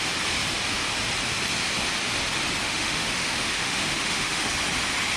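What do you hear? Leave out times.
Steady, even rush of a tall waterfall.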